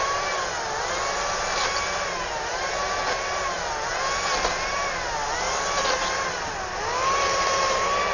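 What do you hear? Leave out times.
Makita top-handle battery chainsaw running.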